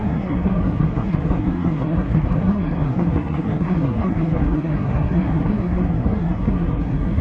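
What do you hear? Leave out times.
Excavator's diesel engine running steadily at an even speed while the bucket is held still just above the ground.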